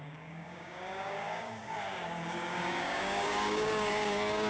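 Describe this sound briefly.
Rally car engines working hard through a hairpin: revs falling and rising as a car brakes in and pulls out, a loud high steady engine note.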